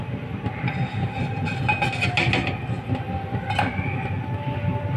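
Wooden spatula knocking and scraping against a nonstick frying pan as a small pancake is lifted and flipped. A quick cluster of clacks comes about two seconds in and one more near four seconds, over a steady low rumble.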